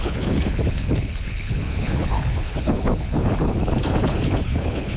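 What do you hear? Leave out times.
Mountain bike riding down a rough dirt trail: wind rushing over the microphone, with tyre rumble and the bike rattling and knocking over bumps.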